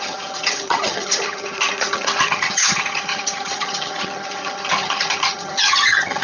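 Scattered light clicks, taps and scrapes of cardboard pieces and tools being handled, with a sharper click about two and a half seconds in.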